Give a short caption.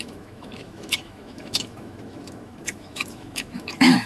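Close-up chewing of a chicken wing: a string of short wet clicks and lip smacks.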